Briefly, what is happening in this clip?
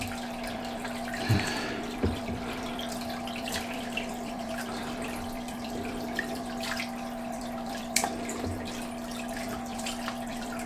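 Water splashing and dripping in a small room, with scattered small splashes over a steady hum.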